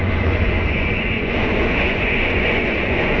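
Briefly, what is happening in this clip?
Tokaido Shinkansen bullet train running at speed, heard from inside the passenger cabin: a steady low rumble under a hiss.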